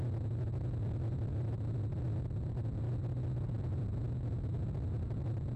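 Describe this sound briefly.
Loud, steady low rumble of wind buffeting an outdoor webcam microphone, with no separate events.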